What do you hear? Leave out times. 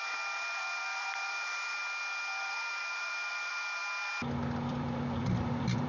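Microwave oven running. Through most of the stretch its hum is sped up into a thin, steady high whine over hiss.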